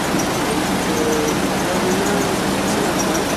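Steady outdoor background noise, an even rush, with faint high chirps repeating several times a second.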